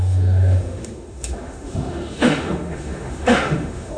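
A low, held note from the ensemble's amplified instruments cuts off sharply about a second in. In the quieter hall that follows, someone coughs twice.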